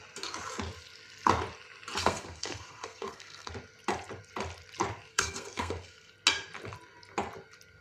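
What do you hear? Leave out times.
A metal slotted spoon scraping and stirring chicken pieces in masala around a metal pan, in irregular strokes, with frying going on underneath.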